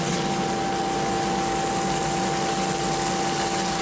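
Beef, asparagus and mushroom stir-fry sizzling in a stainless steel skillet, over a steady two-note hum from the portable cooktop, just turned up to a higher setting.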